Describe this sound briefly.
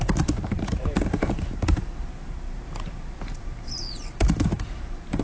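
Typing on a computer keyboard: a fast, irregular run of key clicks.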